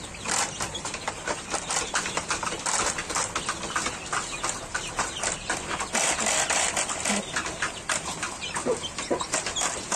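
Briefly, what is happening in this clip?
Chickens pecking feed from a shallow feed tray.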